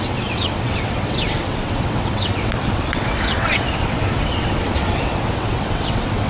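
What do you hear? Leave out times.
Outdoor ambience with small birds chirping throughout and a few short calls that glide in pitch. Several sharp knocks stand out.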